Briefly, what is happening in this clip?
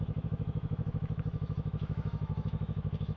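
2016 Kawasaki Ninja 650's parallel-twin engine running at a steady pitch with an even pulsing beat, heard from the rider's helmet.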